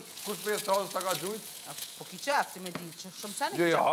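Food sizzling in a frying pan as it is stirred with a wooden spatula, under intermittent talking.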